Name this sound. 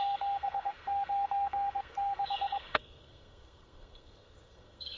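radio scanner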